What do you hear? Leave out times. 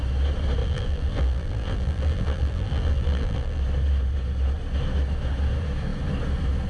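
Wind rushing over the microphone of a moving Yamaha YZF-R3, with its 321 cc parallel-twin engine running steadily at cruising speed underneath.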